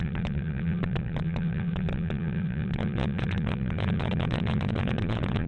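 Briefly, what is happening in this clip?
Dirt bike engine running at a steady cruising speed.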